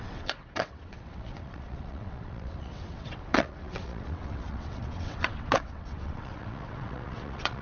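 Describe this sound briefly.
Skateboard wheels rolling on rough concrete with a low rumble that rises and falls, broken again and again by sharp wooden clacks of the tail popping and the deck and wheels slapping down as tricks are tried.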